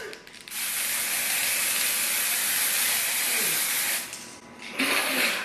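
Aerosol can of white face spray hissing in one long, steady spray of about three and a half seconds, then a second, shorter hiss near the end.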